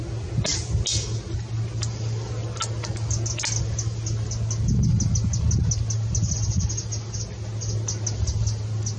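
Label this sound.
air rifle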